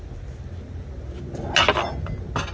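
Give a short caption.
Steel tire irons clinking and knocking against a steel tractor wheel rim in irregular sharp metallic strikes, as the tight bead of an old rear tractor tire is pried off the rim.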